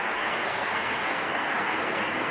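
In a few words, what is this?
applause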